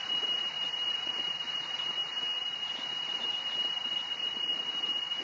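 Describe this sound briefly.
Steady high-pitched warning tone, held without a break, over the constant rotor and airframe noise inside a Robinson helicopter's cabin during a practice autorotation glide.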